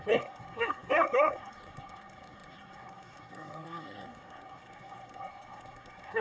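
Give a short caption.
Young puppy yelping and whining in short, high cries.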